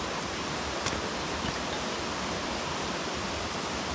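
Steady rushing noise of running water, with one faint click about a second in.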